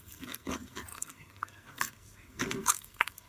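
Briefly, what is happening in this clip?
Clear slime being squeezed and kneaded by hand, giving a run of irregular sticky clicks, pops and squelches.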